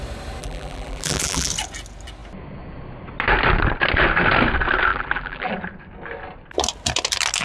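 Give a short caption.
A series of cracks, crunches and pops as a car tyre rolls onto and crushes small objects one after another: liquid-filled plastic syringes, filled balloons and plastic Rubik's cubes breaking apart.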